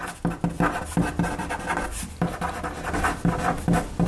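A pen scratching across paper as words are handwritten: quick, irregular strokes in a steady run.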